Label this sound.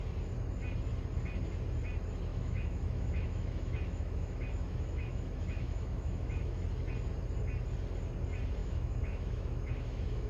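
insect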